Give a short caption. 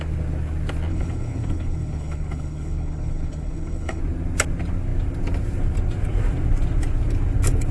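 Road noise heard from inside a moving car's cabin: engine and tyre rumble that grows steadily louder as the vehicle picks up speed.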